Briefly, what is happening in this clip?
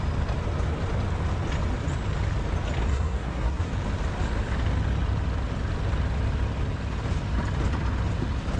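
Long-tail boat engine running steadily underway, a loud low drone heard from on board, with the hiss of water along the hull.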